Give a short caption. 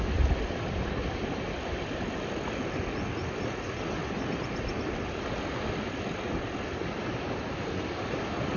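Steady rush of a flowing river.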